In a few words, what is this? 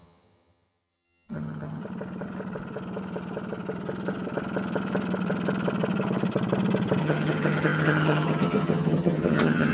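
motorcycle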